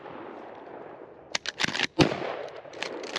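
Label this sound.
shotgun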